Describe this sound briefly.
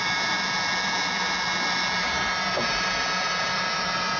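Handheld electric heat gun running steadily, shrinking heat-shrink tubing over a spliced wire. Its fan gives an even rush of air with several steady high tones.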